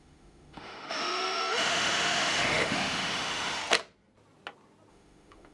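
Cordless drill motor speeding up with a rising whine about half a second in, running steadily for about three seconds, then cut off sharply with a click. A light tap follows.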